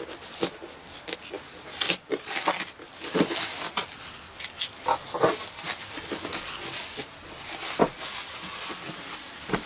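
Clear plastic shrink wrap being torn and pulled off a hard plastic case, crinkling and crackling irregularly, with scattered knocks as the case is handled.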